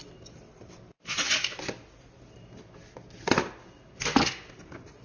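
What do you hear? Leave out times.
Knife slicing and peeling a canary melon on a wooden cutting board, in short scraping strokes through the firm flesh and rind, with light knocks of the knife and melon pieces against the board and dishes.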